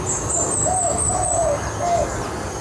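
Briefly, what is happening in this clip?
Several birds calling at once.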